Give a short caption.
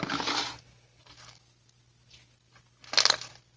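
Hands squeezing and kneading a wet lump of slime mixed with diaper-gel fake snow.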